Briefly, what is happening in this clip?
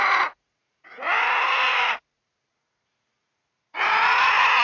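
A brief harsh growl from a fishing cat.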